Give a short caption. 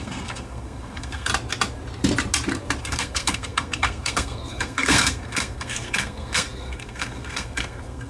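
Screwdriver backing out small screws from a CD player's metal chassis, with irregular light clicks and taps of the tool and parts being handled.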